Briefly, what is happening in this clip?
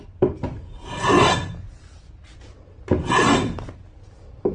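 Cast-iron hand plane shaving a round wooden pole.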